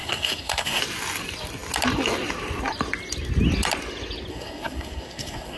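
Strawberry plants crackling and rustling as they are handled while berries are picked: four short, sharp crackles a second or two apart.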